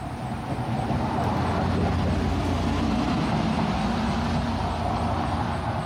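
A motor vehicle passing by: a low engine-and-road noise grows louder about half a second in, holds, and eases off near the end.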